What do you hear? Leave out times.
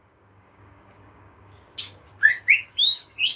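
African grey parrot whistling and calling in short separate notes, several of the whistles sliding down in pitch, mixed with sharp clicks.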